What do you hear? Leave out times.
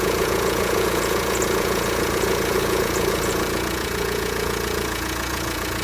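Volkswagen Transporter T5 1.9 TDI four-cylinder diesel idling, with a steady whine from its failing power steering pump, whose internal mechanism is damaged. The whine briefly drops away a few times.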